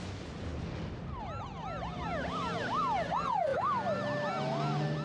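Several emergency-vehicle sirens wailing together, their rising and falling sweeps overlapping, starting about one and a half seconds in. Before them there is a rushing storm rumble left over from a lightning crash.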